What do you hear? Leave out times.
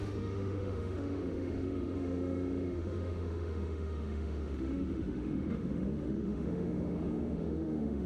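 Sport motorcycle engine heard from the rider's seat while riding in city traffic.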